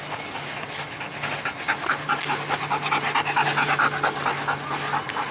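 Belgian Tervuren shepherd dog panting rapidly close by, loudest in the middle.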